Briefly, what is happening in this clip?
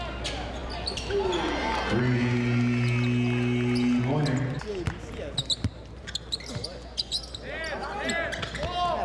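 Live gym sound of a basketball game: a ball being dribbled on the hardwood, shoes squeaking on the court, and voices of players and spectators.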